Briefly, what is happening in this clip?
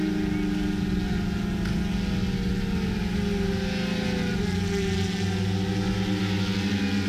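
A Yamaha R1S sport bike's engine runs as the rider sets off from the pits, its pitch sliding down and up several times over a steady drone.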